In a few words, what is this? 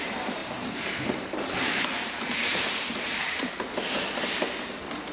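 hand tools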